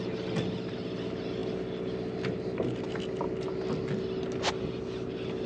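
Boat engine running at a steady drone, with a few faint clicks over it.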